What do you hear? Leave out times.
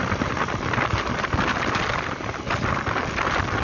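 A KTM Duke motorcycle riding at road speed: steady wind rushing over the microphone, with the single-cylinder engine running underneath.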